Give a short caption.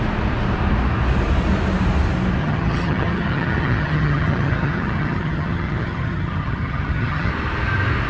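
Steady low background rumble with a faint hiss and no distinct events.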